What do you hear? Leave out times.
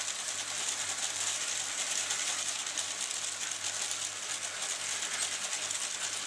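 Rotary vial filling, stoppering and capping machine running: a steady, unbroken mechanical clatter of its turntables and the vials moving through it, over a low steady hum.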